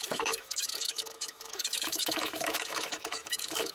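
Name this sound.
pencil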